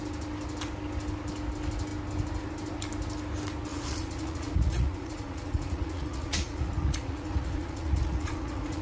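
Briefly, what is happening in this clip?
Close-up eating sounds from a man chewing cooked shrimp and greens by hand: irregular mouth clicks and smacks over a steady low hum.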